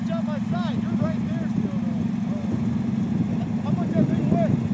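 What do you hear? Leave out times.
Two V-twin 1000 cc ATV engines, an Arctic Cat Thundercat and a Can-Am, running.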